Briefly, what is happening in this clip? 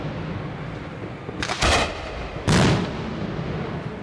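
Aerial firework shells bursting in a series of loud bangs, several of them in quick pairs.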